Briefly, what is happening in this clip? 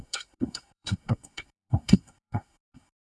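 Computer keyboard being typed on.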